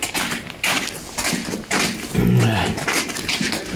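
Footsteps crunching on the grit-covered concrete floor of a tunnel, about two a second. Just past halfway, a man makes a short low sound that falls in pitch, the loudest thing here.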